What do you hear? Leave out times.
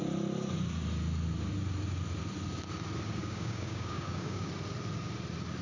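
Road traffic.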